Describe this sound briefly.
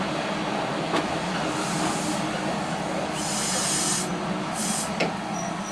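A steam train rolling slowly, with a steady rumble, hiss of steam and scattered knocks from the wheels and rails.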